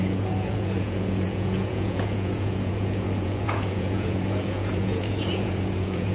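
Steady low hum filling a large hall, with a few faint scattered clicks.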